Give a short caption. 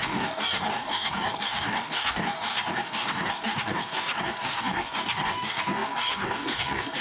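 Old black slow-speed diesel engine of the Ruston type running steadily.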